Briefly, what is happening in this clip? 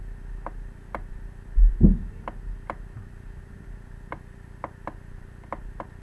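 Computer mouse clicking: short sharp clicks at an uneven pace, some in quick pairs, while colours are picked and shapes drawn in MS Paint.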